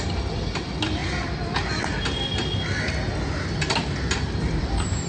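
Irregular sharp clicks and ticks from the metal pivots and handles of outdoor gym machines being worked, over a steady low background rumble. A high, falling whistle comes near the end.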